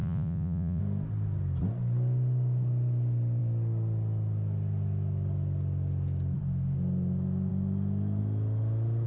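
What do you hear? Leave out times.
K24-swapped Honda Civic Si's four-cylinder engine heard from inside the cabin while driving.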